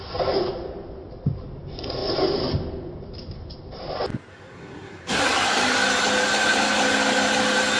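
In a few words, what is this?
jigsaw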